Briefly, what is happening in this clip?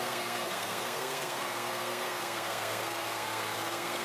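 Suzuki Santana 4x4's engine running steadily under load, its revs rising and falling a little, as the vehicle is pulled up a steep muddy rut on a winch cable.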